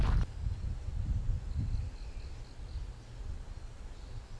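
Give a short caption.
Outdoor ambience.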